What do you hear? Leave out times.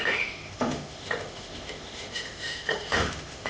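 Metal parts being handled by hand: scattered clinks, knocks and scrapes of the electric motor, its pulley and tools against the steel frame, as work begins on getting the pulley off the motor shaft.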